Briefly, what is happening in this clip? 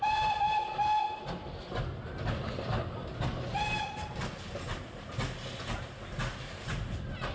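A steam whistle on the Puffing Devil replica steam carriage blowing about ten short blasts on one steady pitch, some in quick runs of two or three, over rough street noise.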